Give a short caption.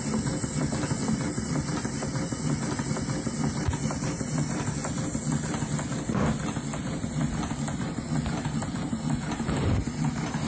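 Scale model of an 1895 reversible steel mill steam engine running steadily at low pressure, a little under 7.5 PSI, with an even hum and a soft hiss.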